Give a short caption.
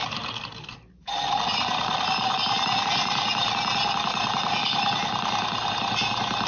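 Toy washing machine's small electric motor spinning the drum with a steady whine and rattle.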